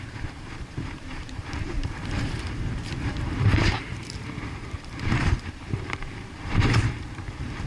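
Skis sliding over groomed snow, with a louder swish about every second and a half from about three and a half seconds in.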